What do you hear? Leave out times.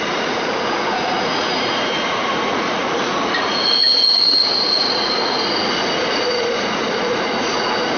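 Container flat wagons of a long freight train rolling past at close range, a steady heavy roar of wheels on rail. High thin wheel squeals come and go over it.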